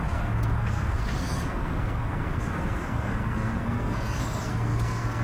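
Steady low engine hum, with two brief high chirps that rise and fall, about a second and a half and four and a half seconds in.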